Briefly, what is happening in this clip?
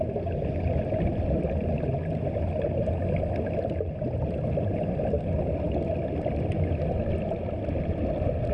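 Steady muffled underwater rumble and bubbling from air streaming out of sea-walking diving helmets, recorded with the camera underwater.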